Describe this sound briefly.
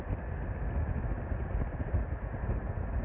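Steady low rumble of a moving vehicle's engine and road noise, heard from inside the vehicle.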